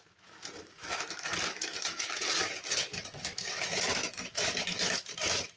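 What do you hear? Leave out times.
Clear plastic bag of breakfast cereal crinkling and rustling as it is handled, in loud stretches, with scattered clicks and knocks.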